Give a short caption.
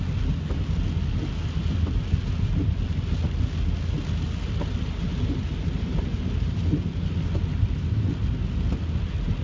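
Heavy rain falling on a car's roof and windshield, heard from inside the cabin while driving, mixed with a steady low rumble of road and tyre noise on the wet freeway. Many small raindrop ticks are scattered over the hiss.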